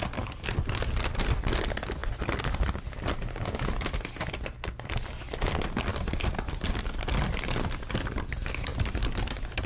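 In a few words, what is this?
paper bag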